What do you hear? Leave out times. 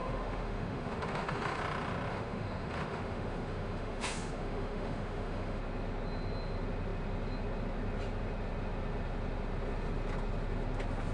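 Solaris Urbino 8.9LE city bus driving and slowing to a stop, a steady hum of engine and road noise that grows quieter.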